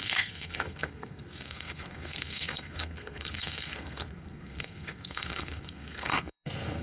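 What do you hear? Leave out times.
Hands squeezing and kneading slime: a run of wet squishes and crackling pops.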